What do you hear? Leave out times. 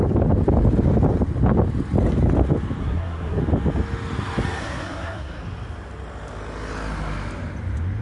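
A car driving, heard from inside the cabin.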